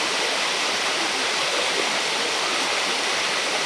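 Fast, rocky river rushing steadily over stones and riffles: an even, unbroken water noise.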